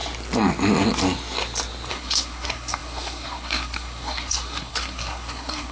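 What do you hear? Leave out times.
Biting and chewing a crunchy hard-shell taco.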